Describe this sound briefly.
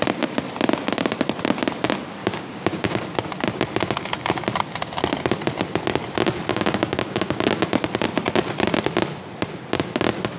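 Fireworks display.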